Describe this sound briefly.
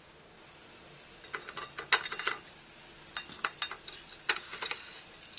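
A small kitchen knife peeling and trimming an onion. It makes scattered light clicks and taps in small clusters, the blade knocking against a ceramic plate and the countertop.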